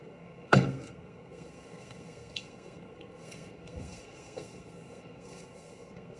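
An aluminium drink can set down with a single sharp knock about a second in, followed by a few faint clicks and rustles in a quiet room.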